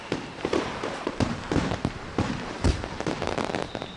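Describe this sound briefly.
Fireworks going off: sharp bangs at irregular intervals over a continuous noise.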